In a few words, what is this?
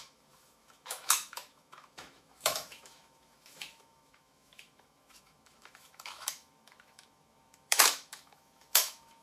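airsoft rifle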